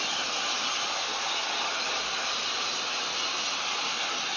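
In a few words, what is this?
pressure washer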